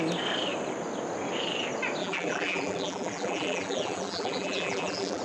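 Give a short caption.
A raucous chorus of Iberian water frogs (Perez's frogs) croaking in a reedy marsh, many short rattling calls overlapping and repeating throughout.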